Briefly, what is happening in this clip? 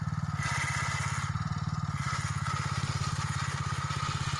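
Robin-Subaru EY15 single-cylinder four-stroke engine on a Neva motor-cultivator running steadily as the tines work the soil.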